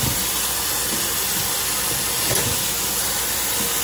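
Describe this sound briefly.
Kitchen faucet running a steady stream into a stainless steel sink, with a handful of short knocks and clatters as a catfish is filleted on the sink's drainboard.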